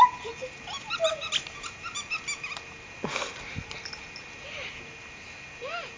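Seven-week-old puppy giving short, high, rising yips and whimpers while it plays, the loudest just after the start. A single thump comes about three seconds in.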